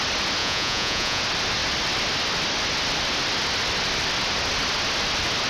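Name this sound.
static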